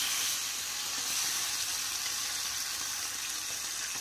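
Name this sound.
frying fish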